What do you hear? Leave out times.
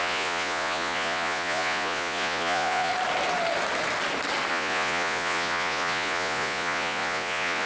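Audience applauding steadily, sustained throughout.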